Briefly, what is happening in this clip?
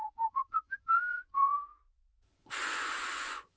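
An adult whistling a short tune in quick, clear notes that step up and down.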